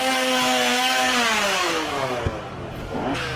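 Chainsaw engine revving high, dropping back to a low idle about two seconds in, then revving up again near the end. A single sharp click is heard during the idle.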